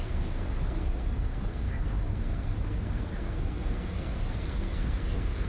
東豐公園, Da'an District, Taipei City - in the Park
Bird calls, Traffic noise, Very hot weather
Da’an District, Taipei City, Taiwan, 27 June 2015